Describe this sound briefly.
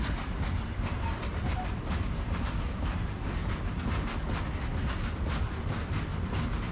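Freight train of BOXN open wagons rolling slowly past, its steel wheels clicking over the rail joints in a steady clickety-clack over a deep rumble.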